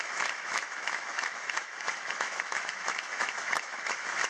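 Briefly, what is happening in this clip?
Audience applauding.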